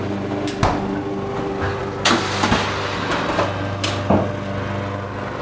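Walk-behind lawn mower engine running steadily in the background, with several sharp clicks and knocks of things being handled in a kitchen cupboard and at the stove controls, including a short clatter about two seconds in.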